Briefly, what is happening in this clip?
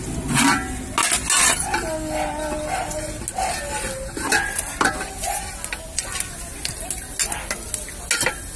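A metal ladle stirring and scraping in a metal pot of curry and clinking against steel bowls and plates as the curry is served.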